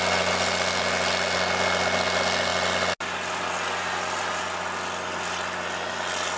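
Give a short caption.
Six-cylinder John Deere diesel engine running steadily under load, driving a high-pressure irrigation pump, with a steady high whine over the low drone.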